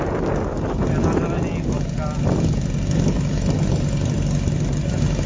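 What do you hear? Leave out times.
Portable fire pump's engine idling steadily before a competition run.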